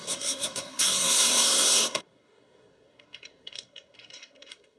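Bench grinder running, with a small steel tab washer pressed against the wheel in a few short touches and then ground steadily for about a second to take an edge off so it will fit. The grinding cuts off suddenly about two seconds in, followed by faint small metal clicks as the washer is fitted onto the hub motor's axle.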